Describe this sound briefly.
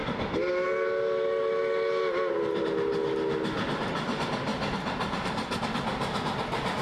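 Narrow-gauge steam train passing with freight cars, the wheels clicking over rail joints under the locomotive's working exhaust.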